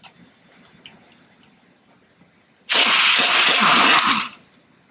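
Impact wrench hammering for about a second and a half, about two and a half seconds in, breaking loose and spinning out one of the 17 mm hub-to-knuckle mounting bolts. A few faint clicks come before it.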